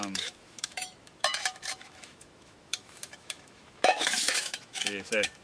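Stainless steel 1-litre Pathfinder bottle, its nesting cup and stand clinking and scraping as they are nested together: scattered sharp metal clinks, then a longer, louder scraping rattle about four seconds in as the bottle slides into the cup.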